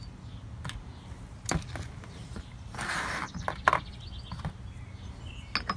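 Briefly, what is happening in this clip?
Handling of a geared tripod head and a metal quick-release plate on a tabletop: scattered clicks and knocks.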